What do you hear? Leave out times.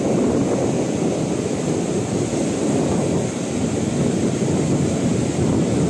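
Sea surf breaking and washing up on a sandy beach, a steady loud rush of waves, with wind buffeting the microphone.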